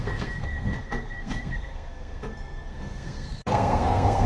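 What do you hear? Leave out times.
Glasgow Subway train running into a station.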